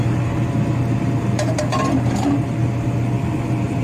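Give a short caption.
Pans and utensils knocking and clinking as fried baby crabs are tipped from one pan into a wok of boiling ramyeon, over a steady low hum.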